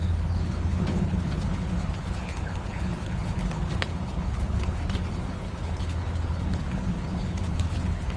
Soundscapes > Urban
Ambience (MONO) recording. At the beginning you can hear light rain. At the recording the rain ceased. You can hear, bird songs, car, train and plains in the far distance at some time.
background, atmo, background-sound, rain, bird, ambience, bavaria, atmospheric, ambiance